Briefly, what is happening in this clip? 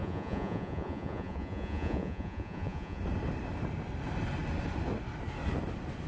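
Freight train's tank cars and covered hoppers rolling past close by: a steady rumble of steel wheels on rail.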